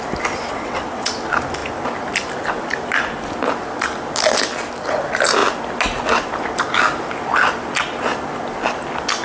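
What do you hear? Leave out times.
Close-up eating sounds of fried chicken in sambal and petai beans: biting and chewing, with many short wet clicks and crackles and a few louder crunches.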